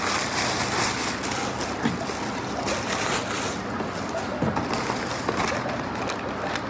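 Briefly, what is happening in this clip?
Plastic wrapping and paper and poly mailer packaging crinkling and rustling as items are handled, with small taps and clicks throughout.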